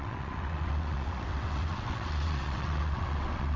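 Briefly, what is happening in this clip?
Train rumbling, a steady low diesel drone with faint steady tones above it, growing gradually louder.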